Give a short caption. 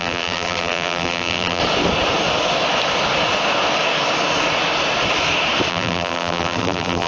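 Jet engines of a Sun Country Boeing 737 running at low taxi power: a steady rush with a high whine in it as the airliner taxis toward the gate.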